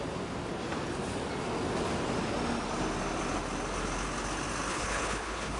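City street traffic noise with a large vehicle passing close by. Its low rumble builds from about two and a half seconds in and drops away at the very end.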